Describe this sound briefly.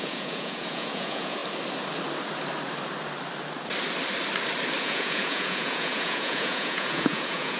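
Mountain trout creek running over rocks: a steady wash of moving water.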